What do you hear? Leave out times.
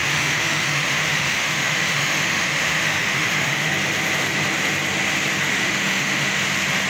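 Circular loom weaving tubular fabric, running steadily and loudly: a continuous machine noise with a steady high tone through it.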